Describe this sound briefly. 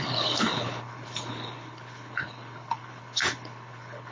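Small clicks and taps of a laptop battery being pressed into place by hand and its connector pushed onto the board.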